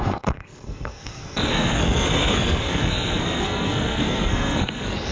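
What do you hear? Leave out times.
Whitewater rapids rushing loudly around a kayak, picked up close by a camera on the boat, with splashing.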